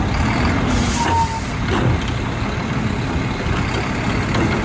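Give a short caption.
Front-loader garbage truck with a Curotto Can arm, its diesel engine running and revving while the hydraulic arm works.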